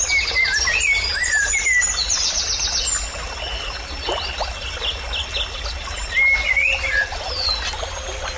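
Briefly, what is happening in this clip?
Forest ambience: birds singing and calling at intervals over a steady hiss.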